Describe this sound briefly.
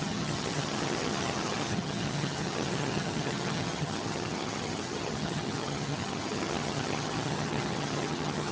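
Wind blowing on the microphone: a steady rushing hiss.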